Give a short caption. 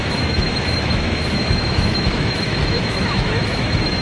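Tee Lor Su waterfall's falling water making a loud, steady rushing noise, even and unbroken throughout.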